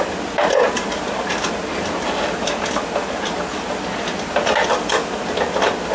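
A few light clicks and knocks from handling a small plastic food chopper overstuffed with graham crackers, with no motor running: one knock about half a second in and a short run of clicks about four and a half seconds in.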